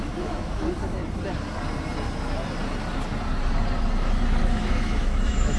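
Road traffic passing close by: a steady low engine rumble that grows louder about halfway through, with passers-by talking over it.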